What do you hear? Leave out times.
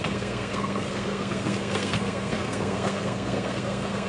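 Pots simmering on a stovetop: a faint, steady bubbling under a low steady hum, with a few light clicks.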